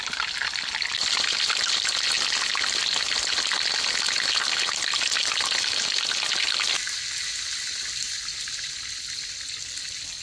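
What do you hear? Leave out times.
Food sizzling as it fries, a steady crackling hiss.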